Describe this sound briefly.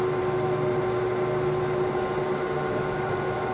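Steady electrical hum over an even hiss: background room tone, with no distinct events.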